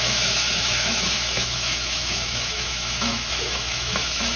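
Diced onion and garlic seasoning frying in lard in a stainless steel pot, with a steady sizzle as the pot's contents are stirred.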